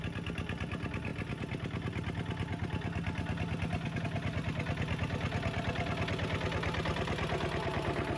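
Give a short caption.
Single-cylinder diesel engine of a Kubota two-wheel walk-behind tractor running with an even, rapid beat.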